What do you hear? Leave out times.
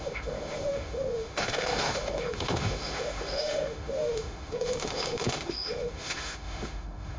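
Compost being dug and scraped out of the bottom hatch of a plastic compost bin by gloved hands and a hand tool, with a few sharp knocks. Behind it a pigeon coos in repeated phrases and small birds chirp.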